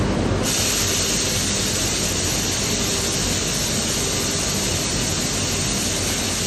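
A steady jet of gas hissing, switching on suddenly under a second in at the laser station where the robot holds the tool, over the constant hum of the cell's machinery.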